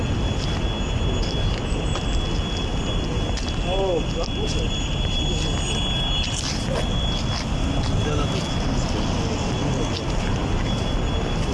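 Steady outdoor city background: the low hum of distant traffic, with faint voices and one short voice about three and a half seconds in.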